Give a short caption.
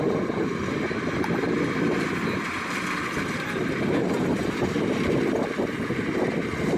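Kubota DC-105X rice combine harvester running under load as it cuts and threshes rice: a steady mechanical drone from its diesel engine and threshing works.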